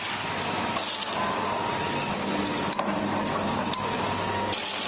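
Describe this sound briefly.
Vertical form-fill-seal powder packaging machine running.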